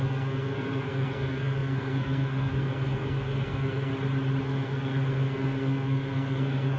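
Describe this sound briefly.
Steady low mechanical hum of a machine running, a constant drone with a few fainter higher tones above it. It swells and eases slightly in level but does not stop.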